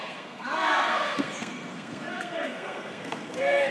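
Players' shouts echoing in a gymnasium during a dodgeball game. A single sharp smack of a rubber dodgeball hitting about one and a half seconds in.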